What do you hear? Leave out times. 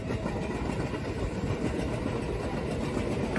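JR West electric trains running on the tracks: a steady rumble of steel wheels on rail.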